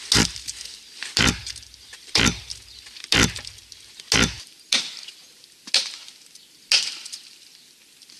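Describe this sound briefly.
Wetterlings Bushman axe chopping into the trunk of a small standing ash tree.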